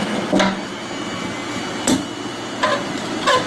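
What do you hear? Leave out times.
Two sharp knocks.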